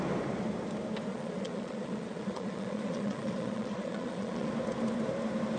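Steady low engine hum holding two pitches, with a few faint ticks scattered through it.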